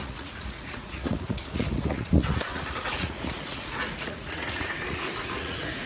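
Wind rumbling on a phone's microphone, with handling bumps and footsteps as it is carried while walking. A cluster of low thumps comes near the middle, the loudest about two seconds in.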